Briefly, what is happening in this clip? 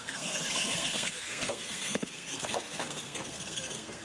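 Radio-controlled monster trucks racing on dirt: a steady run of motor and tyre noise, with a few short knocks as they cross the wooden ramps.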